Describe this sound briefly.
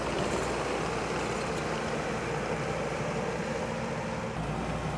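Telehandler engine running steadily.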